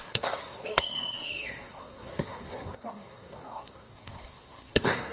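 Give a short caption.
Shotgun reports from a line of guns shooting driven pheasants: about half a dozen sharp shots spread irregularly, one pair in quick succession, over steady wind noise and distant voices.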